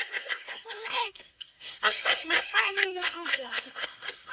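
Children laughing hard, in two long bouts of rapid, high-pitched giggling with a short pause between.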